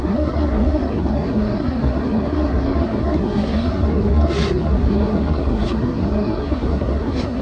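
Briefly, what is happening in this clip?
BNSF intermodal freight train's container cars rolling past: a steady rumble of wheels on rail, with a few faint, brief high squeaks and ticks.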